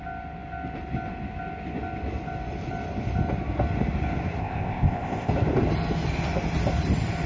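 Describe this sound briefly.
Level-crossing alarm ringing a steady repeating two-tone ding while a JR Kyushu KiHa 47 two-car diesel railcar passes over the crossing.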